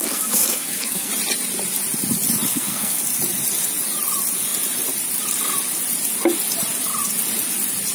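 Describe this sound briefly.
Water trickling and splashing out of a plastic bottle fish trap lifted from the water.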